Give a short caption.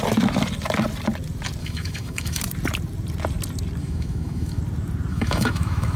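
Muddy water sloshing and splashing as hands work in a small water-filled hole.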